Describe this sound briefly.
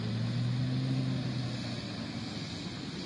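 Twin-turboprop Beechcraft King Air taxiing close by: a loud, steady propeller drone under a high turbine whine.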